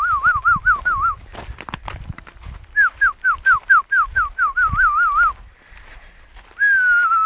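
A man whistling to call his dog: a quick run of wavering notes, then a run of short falling notes, then one long held note that flicks upward at the end.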